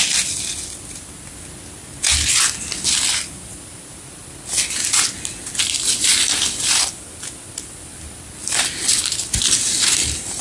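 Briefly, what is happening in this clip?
Small clear plastic zip bags of diamond-painting drills crinkling as they are handled, in several short, faint bursts with pauses between.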